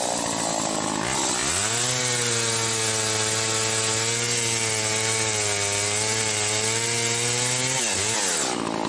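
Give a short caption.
Homelite 410 two-stroke chainsaw with round-ground chisel chain cutting through oak. The engine repeatedly pulls down to a lower pitch as the chain loads up in the wood and revs back up as it frees.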